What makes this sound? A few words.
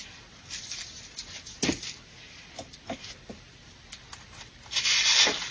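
artificial flowers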